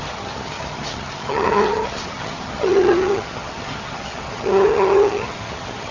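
Persian cat meowing three times, each meow about half a second long and a second or so apart.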